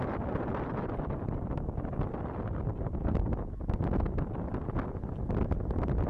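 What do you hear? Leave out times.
Wind rushing and buffeting over the microphone of a camera carried in flight.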